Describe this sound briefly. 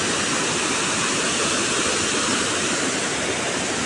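Waterfall pouring over a tall rock cliff into a pool: a steady, unbroken rush of falling water.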